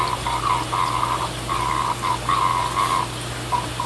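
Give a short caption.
Aquarium water trickling and gurgling in irregular short spurts over a steady low hum of fish-room pumps.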